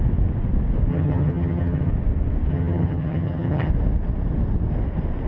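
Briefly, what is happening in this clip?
Heavy wind buffeting a helmet camera's microphone during a fast mountain-bike descent, mixed with the rumble of the bike's tyres over paving stones.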